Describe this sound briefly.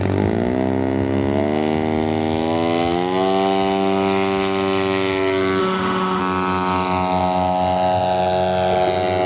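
Engine of a 40% scale Piper Pawnee radio-controlled model airplane on its takeoff run.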